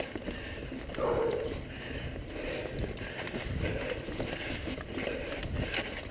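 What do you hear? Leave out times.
Mountain bike ridden fast over a dirt forest singletrack, heard from a handlebar-mounted camera: a continuous rumble and rattle of the tyres, frame and mount over the rough ground, with sharp knocks now and then as it hits roots and bumps.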